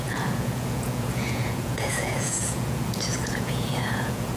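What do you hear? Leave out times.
A woman whispering, soft unvoiced speech with a few small clicks, over a steady low background hum.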